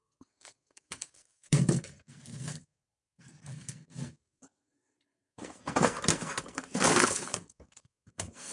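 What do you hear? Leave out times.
Plastic tub with a perforated lid being handled in a wooden under-seat storage bin.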